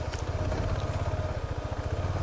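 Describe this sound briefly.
Motorcycle engine running under way.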